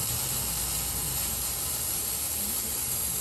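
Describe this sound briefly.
Electric arc welding, tacking a chrome exhaust tip onto a straight-pipe exhaust.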